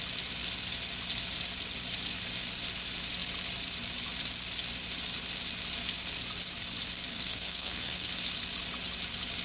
Sound effects > Other
Kitchen Sink 01
A Rode M5 microphone was placed 18 inches away from a kitchen sink faucet while running water. Those sounds were captured by a Zoom H4N multitrack recorder. I then normalized the audio using Audacity. And finally uploaded the output file for others to use as they see fit.
drain, faucet, kitchen, low-pressure, rode-m5, running, sink, water, zoom-h4n